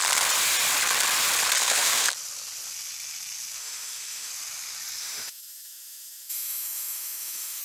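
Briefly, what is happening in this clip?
Water spray hitting the plastic splashbag around a small action camera.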